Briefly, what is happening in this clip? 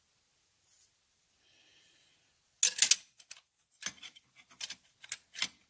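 Motorcycle clutch plates, bonded friction discs and steel discs, being slid by hand onto the splined clutch hub and into the basket tangs. There are scattered metallic clicks, clinks and short scrapes.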